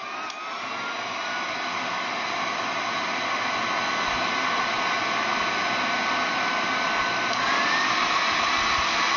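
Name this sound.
heat gun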